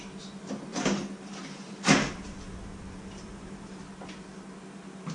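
Casement window being unlatched and swung open: a short scrape about a second in, then a sharp clunk about two seconds in, followed by a few faint clicks.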